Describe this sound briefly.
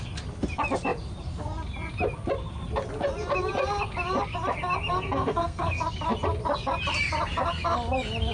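Cuban-breed chickens clucking on and off in short, repeated calls, with a few sharp sudden sounds.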